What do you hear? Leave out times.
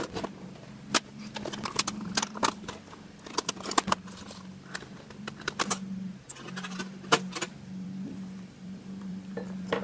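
Plastic keyboard frame of a Dell Latitude 5490 laptop being pried up with a spudger and lifted off: an irregular string of sharp clicks and snaps as its clips release, over a faint steady hum.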